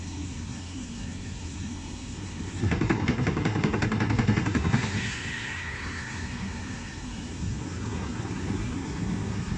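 Air-powered jolt squeeze moulding machine jolting a green-sand mould: a loud, rapid run of knocks lasting about two seconds, compacting the sand in the flask. It ends in a hiss of exhausting compressed air that fades over about two seconds, with a steady machine hum before it and a fainter rhythmic rattle after it.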